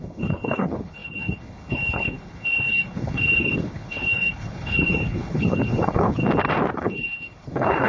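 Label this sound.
backup alarm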